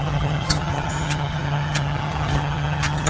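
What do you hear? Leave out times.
Diesel truck engine idling steadily, with scattered sharp clicks and rustles as a flatbed tarp is handled.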